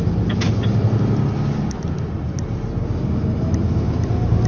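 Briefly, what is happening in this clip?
Renault Trucks T 460's 11-litre six-cylinder diesel heard from inside the cab, running steadily as the truck pulls away and drives.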